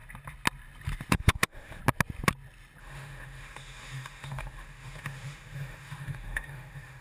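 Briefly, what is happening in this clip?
Sailboat under way: steady rush of water and wind.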